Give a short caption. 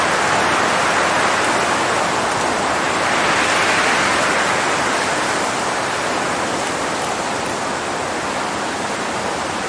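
Wind blowing across a grassy field.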